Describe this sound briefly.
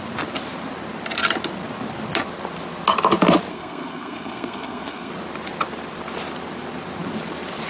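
Scattered small metal clicks and taps as the parts of a walking water sprinkler are handled, screwed and fitted together during reassembly: the cast aluminium gear and wheel, a screwdriver, and a bolt through the wheel bracket.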